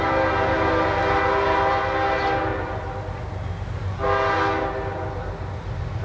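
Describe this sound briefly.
Air horn of an approaching CSX freight train's lead diesel locomotive sounding a string of about six blasts, mostly long with one shorter, over the steady low rumble of the train.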